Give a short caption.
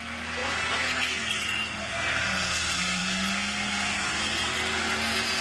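Nissan Skyline R31 doing a burnout: the engine is held high, its note rising and dipping repeatedly, over the continuous screech of spinning rear tyres.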